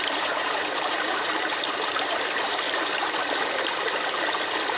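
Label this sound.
stream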